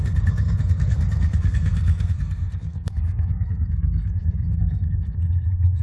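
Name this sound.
vehicle engine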